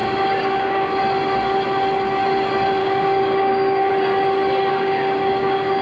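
Metal lathe running in a machine shop: a steady whine held at one pitch over an even mechanical hum, with no change in speed.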